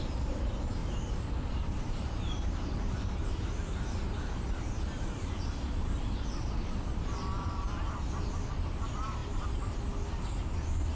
Moorlinse, Berlin-Buch, Deutschland - starlings (Sturnus vulgaris), remote traffic
many starlings (Sturnus vulgaris) chatting in the dense reed at Moorlinse pond, Berlin Buch. Intense drone from the nearby Autobahn ring
(Sony PCM D50, Primo EM272)